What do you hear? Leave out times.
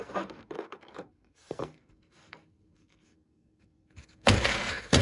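A slime-filled rubber balloon squeezed and kneaded in the hands, the rubber rubbing and squeaking loudly.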